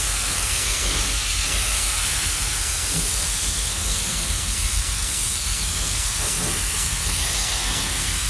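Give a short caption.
Gravity-feed paint spray gun hissing steadily as it sprays red topcoat paint, over a steady low rumble.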